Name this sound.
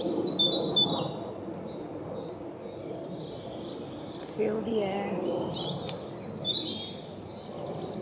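birds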